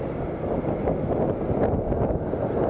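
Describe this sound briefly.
Wind buffeting an action camera's microphone on a moving electric scooter: a loud, steady, low rumble, with some road traffic in it.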